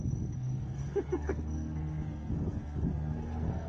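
A car engine running close by at a steady low pitch that shifts a little partway through.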